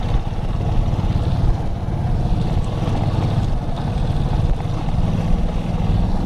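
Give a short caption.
Vehicle driving steadily on a dirt track: a loud, continuous low rumble of engine and road noise.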